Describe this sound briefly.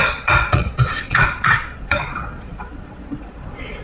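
Fork and knife clinking and scraping against a plate of fried noodles.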